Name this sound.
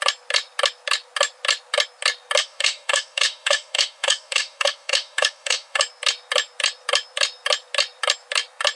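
clock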